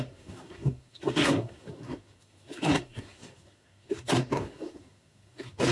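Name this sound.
water bottle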